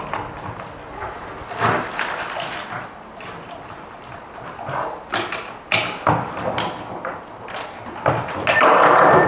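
Scattered metallic clicks, taps and knocks of hands and tools working on chainsaws laid on tables, with a louder clatter lasting about a second near the end.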